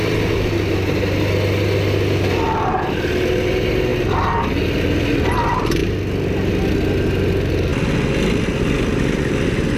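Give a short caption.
Small ATV engine running at a steady cruising speed, heard from the rider's seat with wind rushing over the microphone.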